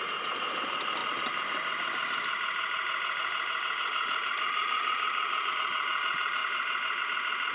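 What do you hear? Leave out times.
Radio-controlled Liebherr tracked loader working, its electric drive and hydraulics giving a loud, steady high whine that steps up and down in pitch as it moves and works the bucket.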